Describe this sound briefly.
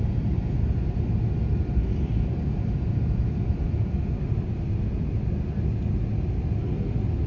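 Steady low rumble of a jet airliner's engines and airflow, heard from inside the cabin during the climb after takeoff.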